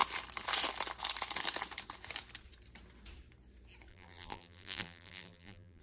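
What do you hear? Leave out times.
Crinkling and tearing of a foil Pokémon booster pack wrapper being torn open and handled, along with cards being moved about.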